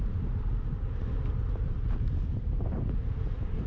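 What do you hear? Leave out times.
Wind buffeting the microphone of a camera on a moving bicycle, a steady, heavy low rumble.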